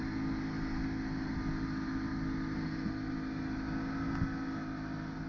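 60 hp outboard motor running steadily at cruising speed, with the rush of wind and spray over it, heard from aboard a RIB under way.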